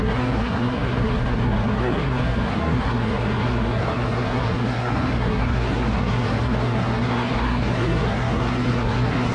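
Steady running of a fan: an even rush of air over a constant low hum, unchanging throughout.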